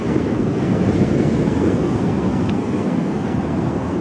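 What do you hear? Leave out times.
Surf breaking on a sandy beach mixed with wind buffeting the microphone: a continuous rush that swells and eases a few times.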